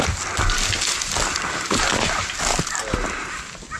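Footsteps through dry sagebrush and grass, with brush rustling against the legs: a few uneven steps at a walking pace.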